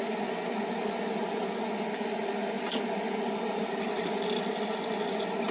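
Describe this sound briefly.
A steady mechanical hum over a faint hiss from clams cooking in oil in an aluminium frying pan.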